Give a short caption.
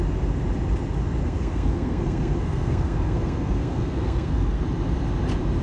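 Steady low rumble inside the cabin of an Airbus A320 in flight: engine and airflow noise, even throughout.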